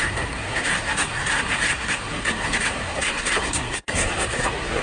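Raw potato being grated by hand on a metal grater: repeated rasping strokes, about three a second, with a brief break about four seconds in.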